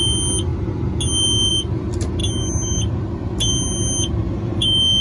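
Cab warning buzzer in a Peterbilt 379 dash beeping steadily: about five short high beeps, a little over one a second. A steady low rumble runs underneath. The oil pressure gauge reads zero, which is typical of the ignition on with the engine not running.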